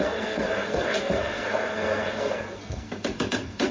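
Stick blender whirring in a tall stainless steel beaker as it emulsifies mayonnaise. The motor stops about two and a half seconds in, followed by a quick series of sharp metallic knocks against the steel beaker.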